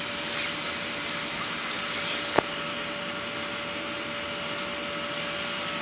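Steady hum of an electric blower fan keeping an inflatable water slide inflated, with one sharp click about two seconds in.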